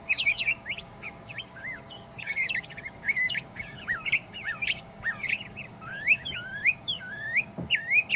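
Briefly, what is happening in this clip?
Small birds chirping: many quick chirps and short falling calls in clusters, overlapping, with only brief pauses.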